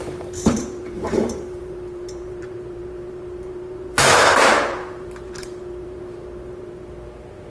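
SIG M17 CO2 pellet pistol fired once about four seconds in: a sharp report, then a second metallic hit about half a second later that rings briefly.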